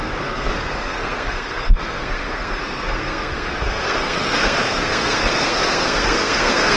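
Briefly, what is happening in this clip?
Sea surf washing against a rocky shore.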